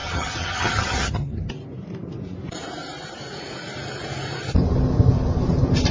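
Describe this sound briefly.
Cleaning gadgets at work in quick succession.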